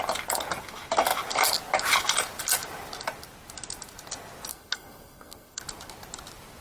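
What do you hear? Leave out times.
Saw chain of a Sterwins chainsaw clicking and rattling as it is handled and seated around the guide bar.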